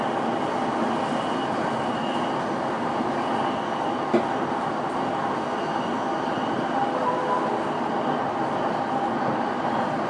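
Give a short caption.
Interior running noise of a JR East E233-1000 series electric train, recorded in the motor car MoHa E233-1023, running steadily at speed between stations: an even rumble of wheels on rail with a faint high motor whine at times.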